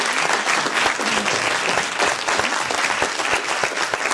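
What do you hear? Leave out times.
An audience applauding steadily, many people clapping in a hall.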